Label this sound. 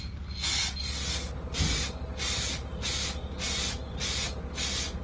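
spray paint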